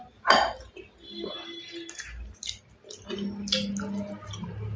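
Wet chewing and lip-smacking of someone eating rice with dal, with scattered sharp clicks of the mouth; the loudest smack comes about half a second in.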